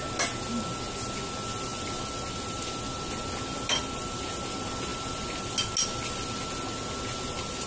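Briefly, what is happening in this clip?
A metal spoon clinks against a wok in about six sharp, short strikes, over a steady hiss from the simmering braised tofu.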